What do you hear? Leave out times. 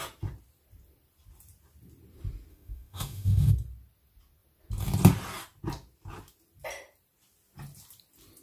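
A kitchen knife cutting raw chicken wing pieces at the joints on a wooden chopping board: wet handling of the meat and three louder chops of the blade through the joint and onto the board, the last the loudest.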